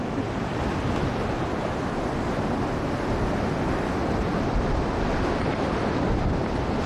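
Rushing white water of the Ganges heard from a raft paddling into a rapid, growing slowly louder, with wind buffeting the microphone.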